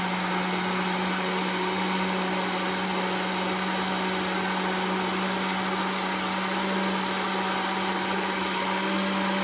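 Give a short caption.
Electric countertop blender motor running as it grinds chunks of radish and fruit into a paste.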